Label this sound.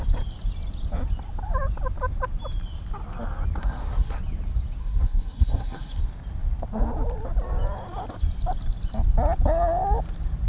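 chicken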